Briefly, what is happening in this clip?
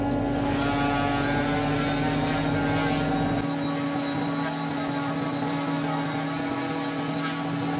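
Electric random orbital sander running steadily with a hum, sanding a cured epoxy resin and wood tabletop.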